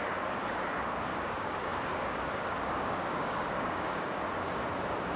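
Steady rushing outdoor ambience with no distinct events.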